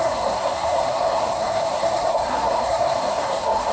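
Steady, even hiss with no distinct events: room tone and recording noise.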